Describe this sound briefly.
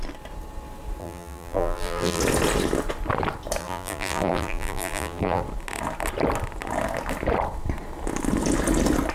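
Close-miked chewing of soft tomato slices with small wet mouth clicks.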